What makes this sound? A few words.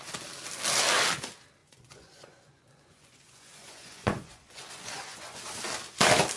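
packing foam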